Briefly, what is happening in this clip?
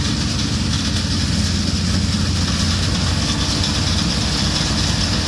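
Sambo Rosenlew 410 combine harvester working in standing grain, its engine and threshing machinery running in a steady drone that grows slowly louder as it comes closer.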